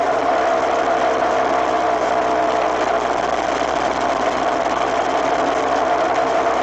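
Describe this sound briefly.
Suzuki RMX250S single-cylinder two-stroke dirt bike engine running steadily under way, its pitch wavering slightly with the throttle, over a steady rush of wind and road noise.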